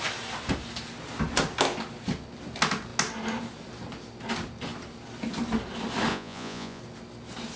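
Shower base being lowered and shifted into place on the subfloor: irregular knocks, clicks and scrapes as it is set down and nudged to line its drain up with the pipe.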